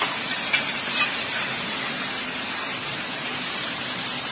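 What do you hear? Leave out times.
Pork belly slices sizzling steadily in a griddle pan on a portable tabletop stove.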